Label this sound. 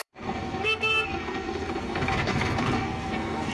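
tractor engine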